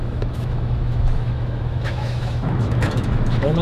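A steady low hum with a few faint clicks, and a man's voice starting near the end.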